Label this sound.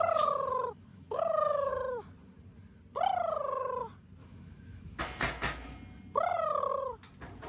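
sheep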